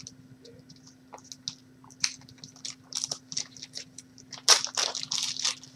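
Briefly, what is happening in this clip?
Trading-card packs and cards being handled: light clicks and rustles of cards being shuffled and sorted.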